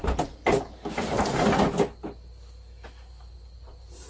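Hard plastic knocks and scraping as a wheeled plastic cooler is shoved into place against a wooden porch railing, with the loudest knock a little under a second in. After about two seconds only faint taps are left.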